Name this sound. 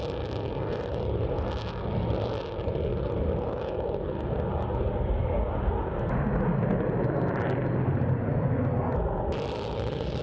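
jet engine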